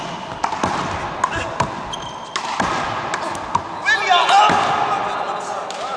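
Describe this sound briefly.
A handball rally: sharp smacks of the rubber ball off the wall.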